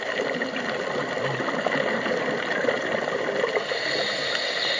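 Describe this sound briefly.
Scuba diver breathing through a regulator underwater.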